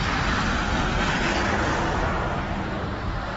Sound effects > Vehicles
Bus that is leaving away from the microphone.
bus, transportation, vehicles